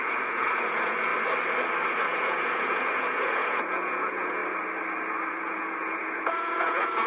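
CB radio receiver hissing with steady static, a band of noise cut off above about 3 kHz as through the set's speaker. A low steady tone comes in about three and a half seconds in, and a higher whistling tone joins near the end.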